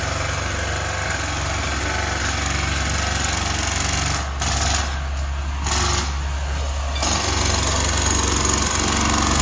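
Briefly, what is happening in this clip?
Construction machinery running on a waterline job.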